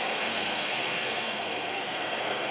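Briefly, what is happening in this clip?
Film soundtrack playing over the lecture hall's speakers.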